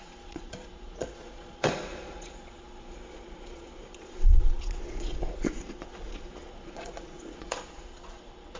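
A metal spoon scraping and clicking against packed freezer frost, with one sharp click a little over one and a half seconds in. A heavy low thump comes about halfway through, followed by smaller scattered scrapes and taps.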